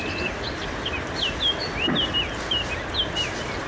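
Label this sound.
water ambience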